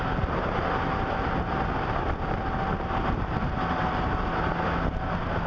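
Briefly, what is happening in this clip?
Jet ski engine running steadily at cruising speed.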